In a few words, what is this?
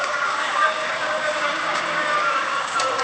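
crowd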